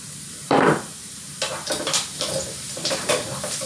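Onions and garlic frying in a pan on a gas stove, with a spatula stirring and scraping the pan in quick irregular strokes from about one and a half seconds in. A single loud knock comes a little under a second in.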